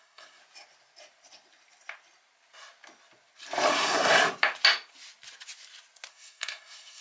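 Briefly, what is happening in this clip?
Small cut metal pieces clinking against each other and against a wooden workbench as gloved hands pick them up and set them down.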